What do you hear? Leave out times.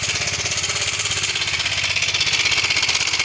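Yamaha Mio 125 scooter's 125 cc single-cylinder engine running with a fast, even ticking rattle, "teka-teka-teka", which the mechanic traces to a weakened cam chain tensioner letting the cam chain slap.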